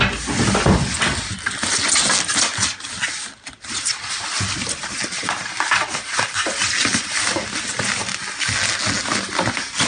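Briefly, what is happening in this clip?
Thin plastic wrapping bag crinkling and rustling as hands pull and gather it off a coffee maker.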